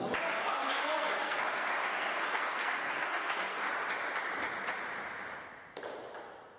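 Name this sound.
table tennis ball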